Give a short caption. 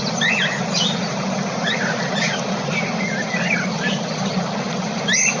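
Cockatiels chirping in short, scattered chirps and squeaks, over a steady low hum.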